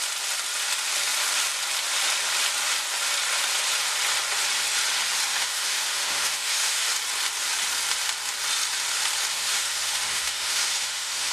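Taro stir-fry in a hot non-stick pan sizzling steadily as a little water is poured in, with a wooden spatula stirring the pieces through the spiced onion masala.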